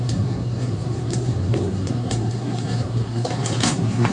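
Gift wrapping paper crinkling and rustling in short scattered crackles as a wrapped box is handled and picked open, growing louder near the end as the paper starts to tear. A steady low hum runs underneath.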